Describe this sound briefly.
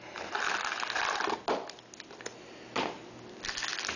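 Foil trading-card packs crinkling as they are pulled out of the box by the handful and set down in stacks on a table, with a few sharp clicks as they land.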